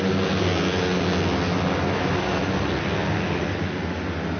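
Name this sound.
race cars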